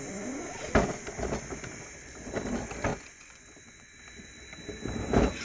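Scale RC rock crawler (Jeep Wrangler Rubicon JK hard body on a CJ10 chassis) climbing over rock, its tyres and chassis knocking and scraping against the stone. There are about five separate knocks, the loudest a little after five seconds in.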